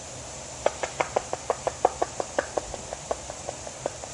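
Quick, light clicking taps, about six a second and a little uneven, starting about a second in: fingernails tapping on a plastic eyeshadow palette case as it is handled.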